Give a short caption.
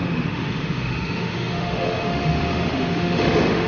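200-ton four-column hydraulic press running: a steady low hum from its pump unit, with a higher whine that comes and goes several times as the press works.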